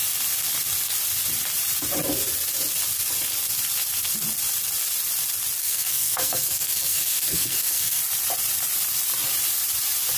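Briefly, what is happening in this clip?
Asparagus and chopped garlic sautéing in butter in a frying pan: a steady sizzling hiss, with scattered clicks and knocks of the stirring utensil against the pan.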